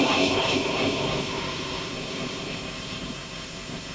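Steady low electrical hum with light hiss from a public-address loudspeaker system. Over the first second, the echoing tail of a man's chanted Quran recitation dies away.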